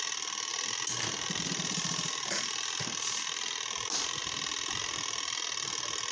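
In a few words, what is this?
washing machine motor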